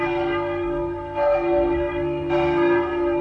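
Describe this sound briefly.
Bells ringing.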